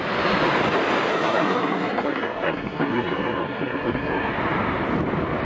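Airliner jet engines rumbling steadily as a plane comes in to land, with wind buffeting the microphone.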